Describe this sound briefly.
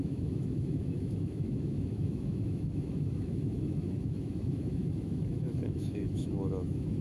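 Jet airliner cabin noise heard at a window seat: the steady, unchanging rush of engines and airflow, heavy in the low range.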